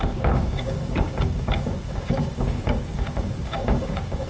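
A string of light, irregular clicks and ticks as the side handle is screwed by hand into the gear housing of a DeWalt DCG412B cordless angle grinder.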